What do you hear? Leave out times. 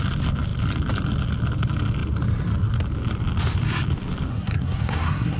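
Small campfire of dry sticks crackling, with irregular sharp pops and snaps, over a steady low rumble.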